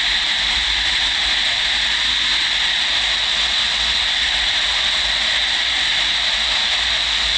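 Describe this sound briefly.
Steady rush of airflow past a Fox glider's canopy and cockpit under aerotow, a continuous hiss over a heavy low wind rumble.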